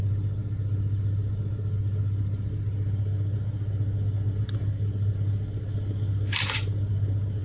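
Samsung smartphone's camera shutter sound, heard once about six and a half seconds in, as a photo is taken during the phone's camera test. It plays over a steady low hum.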